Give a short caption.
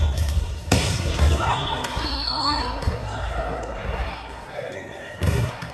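Volleyball play in a gymnasium: several sharp smacks of the ball being struck and hitting the court, with players' voices calling out, all echoing in the large hall.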